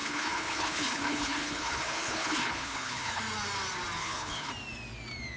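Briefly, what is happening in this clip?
Blendtec blender running at high speed on a thick frozen acai bowl mix, its pitch dipping and wavering as the dense mix loads the blades while the Twister lid is turned.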